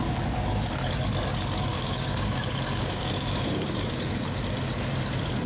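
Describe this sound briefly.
1968 Ford Mustang fastback's engine running as the car pulls away at low speed, a steady deep note.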